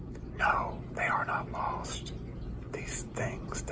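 Close, soft whispered speech.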